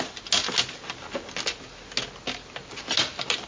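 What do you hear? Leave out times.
Plastic display bezel of a laptop screen lid being prised off by hand: irregular sharp clicks and snaps as its retaining clips pop loose, coming in clusters with short pauses between.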